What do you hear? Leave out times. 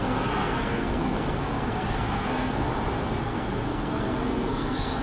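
Steady drone of a distant engine, picked up by an outdoor webcam microphone.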